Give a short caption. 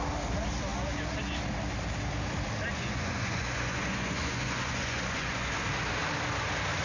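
Steady road traffic noise from a snowy street.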